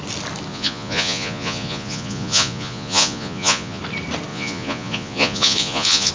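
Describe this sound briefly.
A person chewing and crunching mouthfuls of spicy octopus salad with raw vegetables such as lettuce, close to the microphone. Crisp crunches and bites come at irregular intervals throughout.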